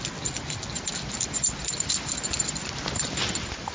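Metal tags on a dachshund's collar jingling as the dog moves about in snow: a quick, irregular run of small bright clinks that thins out in the last second.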